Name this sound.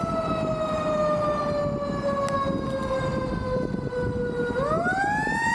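siren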